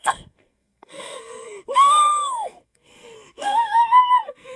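A person's wordless high-pitched vocal noises of dismay: breathy gasps, then two long squeals, one rising and falling about two seconds in and a wavering one near the end.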